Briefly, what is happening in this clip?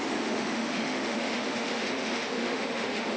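Large chain-plate-fed wood chipper running and chipping logs: a loud, steady machine noise with a dense clatter of small clicks and knocks as the wood is broken up.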